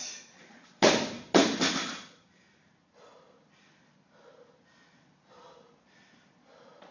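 An 80 kg barbell dropped from overhead onto the floor mat: two loud heavy impacts half a second apart, about a second in, as it lands and bounces. The lifter's heavy breathing follows faintly.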